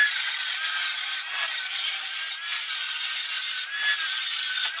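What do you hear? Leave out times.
Cordless circular trim saw with a fine steel-cutting blade cutting lengthwise through the thin corrugated steel top skin of an insulated roof panel: a continuous high-pitched cutting noise with a steady whine.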